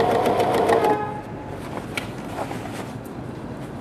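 Electric domestic sewing machine stitching a denim jeans hem, its needle working in a fast even rhythm. About a second in it winds down and stops short of the thick side seam, then only a faint click is heard.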